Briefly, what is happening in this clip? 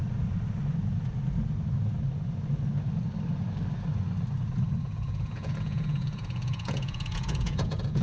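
Mack Wild Mouse roller coaster car climbing the chain lift hill: a steady low rumble from the lift chain and wheels on the steel track, with a few brief knocks.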